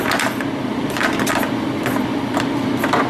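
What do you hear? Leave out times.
Irregular clicks and taps of a kitten's paws and claws on the hard plastic of a graphics tablet, with a dangling cable's plug knocking against it as the kitten bats at it, some in quick clusters, over a steady low hum.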